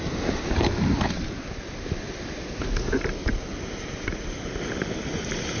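Sea surf washing and breaking over rocks, with wind buffeting the microphone in a heavy low rumble. A few light clicks are scattered through it.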